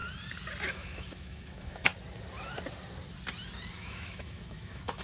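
Hosim 1/16-scale RC truggy's battery-powered electric motor whining, rising in pitch several times as the car accelerates. A single sharp knock about one and a half seconds in.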